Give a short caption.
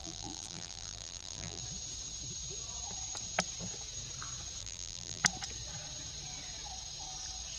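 A steady, high-pitched insect chorus.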